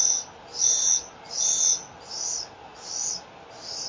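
K.O. Lee tool and cutter grinder relief grinding a drill bit on a Hybco cam relieving fixture: the wheel bites the steel in regular high-pitched bursts about every three-quarters of a second, over the steady run of the grinder's motor.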